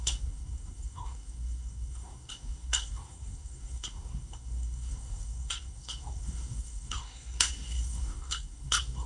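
Hand brayer rolled back and forth over acrylic paint on a gel printing plate, giving irregular light clicks and taps, roughly one or two a second, over a low steady hum.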